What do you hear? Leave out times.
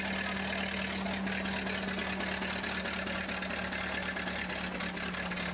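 Old threshing machine running, driven by a small stationary engine: a steady engine hum under the thresher's constant whirring noise.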